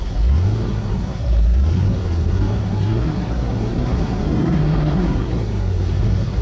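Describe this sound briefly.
Car engine idling with a steady low rumble while the car stands still.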